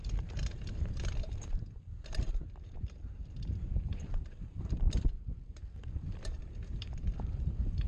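Mountain bike rolling fast over a bumpy dirt trail, with wind rumbling heavily on the microphone and scattered clicks and rattles from the bike as it hits bumps.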